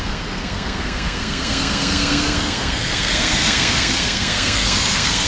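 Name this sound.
traffic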